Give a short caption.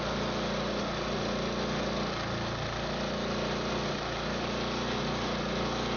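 A multi-blade chopper-shredder running steadily with an even machine hum while dry grass is fed in and shredded.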